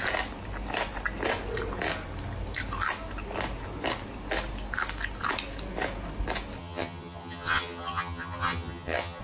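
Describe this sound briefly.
Close-miked chewing and biting of chewy, gelatinous food strips, with many short wet clicks and crunches.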